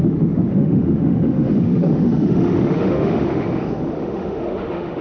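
Steam-hauled train running past on the climb, a dense rumble of engine and wheels that gradually fades as it draws away.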